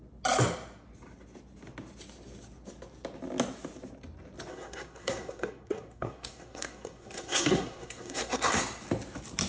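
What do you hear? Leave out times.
A cardboard laptop shipping box being opened by hand: a knife slitting the seal, cardboard scraping and rubbing as tabs and flaps are worked loose.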